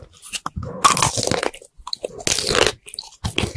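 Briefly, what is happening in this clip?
Close-miked crunching and chewing of frozen chocolate-coated ice cream bars.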